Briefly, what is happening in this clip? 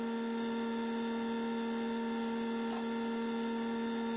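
Utility bucket truck running: a deep, steady engine rumble.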